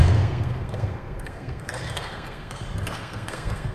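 Table tennis rally: a loud thump at the start, then a string of sharp, irregular clicks of the plastic ball off rackets and table, with low thuds of players' shoes on the court floor.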